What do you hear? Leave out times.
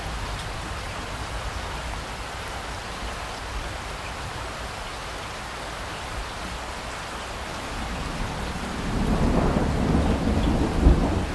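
Steady rain falling.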